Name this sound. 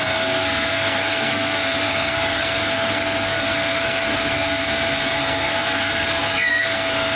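vacuum cleaner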